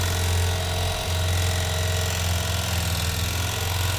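Corded electric carving knife running steadily with a low buzz, its reciprocating blades sawing down through a watermelon.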